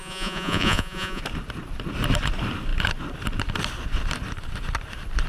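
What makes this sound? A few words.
footsteps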